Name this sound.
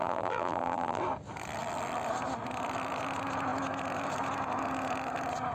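toy car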